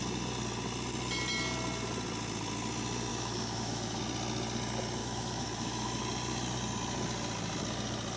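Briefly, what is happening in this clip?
JCB 3DX backhoe loader's diesel engine running steadily with a low hum while the front bucket pushes soil.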